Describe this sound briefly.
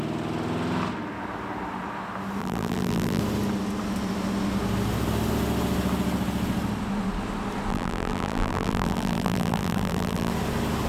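Fuel-injected LS V8 in a custom 1959 GMC 100 pickup, running and driving.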